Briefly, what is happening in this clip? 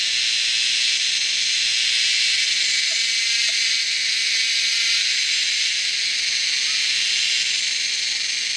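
Dense, loud insect chorus buzzing steadily in the forest canopy.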